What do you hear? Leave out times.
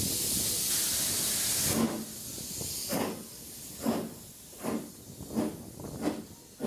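BR Standard Class 9F 2-10-0 steam locomotive pulling away.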